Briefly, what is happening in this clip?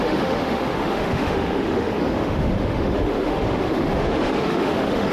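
Ocean surf washing and breaking over jetty rocks, a steady rush of water, with wind rumbling on the microphone.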